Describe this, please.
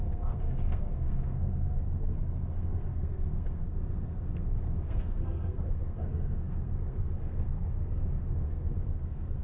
Sound effects > Vehicles
Travelling in the front of a bus. (Take 1) I made this recording while sitting in the front of a bus, just behind the driver, travelling from Manila to Palico, in the Philippines. One can hear the atmosphere in the vehicle, with the engine, the bumps of the road, the driver honking sometimes, as well as some people talking and/or eventually using their mobile phones to watch some videos or make some video calls (but nothing disturbing), and the doors of the bus opening and closing when someone comes in or exits. Recorded in August 2025 with a Zoom H5studio (built-in XY microphones). Fade in/out applied in Audacity.